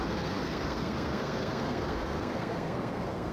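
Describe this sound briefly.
Steady rush of a waterfall cascading over granite rock ledges.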